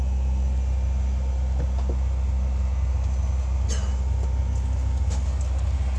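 Steady low drone inside a parked airliner's cabin, the hum of the aircraft's running systems with no change in pitch.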